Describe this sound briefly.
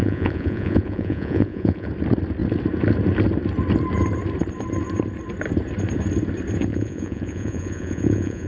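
Mountain bike riding over a rough dirt and gravel road: tyres crunching on loose stones, with the bike rattling over the bumps and wind on the microphone. The sound is steady and noisy, full of small clicks and knocks.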